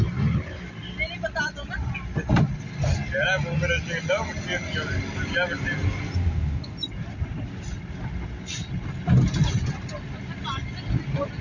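A vehicle driving, heard from inside the cabin: a steady low engine and road rumble with a few knocks from bumps, and muffled voices in the middle of the stretch.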